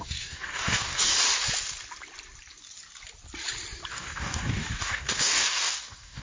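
Wind gusting on the microphone at a trout pond, with rainbow trout splashing at the surface and two stretches of louder splashing and hiss, about a second in and again near the end.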